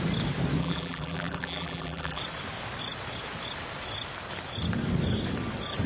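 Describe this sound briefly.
Steady rain falling.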